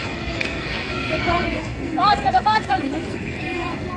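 Chatter of several people talking at once, with one voice standing out louder about two seconds in.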